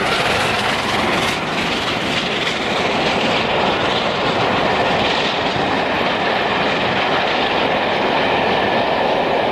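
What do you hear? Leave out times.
Steam-hauled express passing.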